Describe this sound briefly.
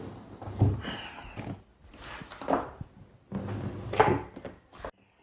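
A padded ottoman loaded with a power amplifier and equalizer is shoved across a wooden floor in several pushes, each scraping and ending in a thunk.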